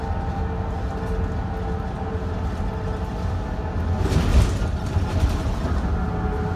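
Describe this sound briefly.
Inside a BMC Procity city bus cruising at high speed: steady engine and road rumble with the whine of the differential and the ZF Ecomat automatic gearbox in sixth gear.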